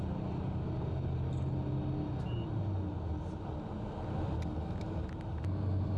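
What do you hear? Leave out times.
Tour bus engine and road noise heard inside the cabin.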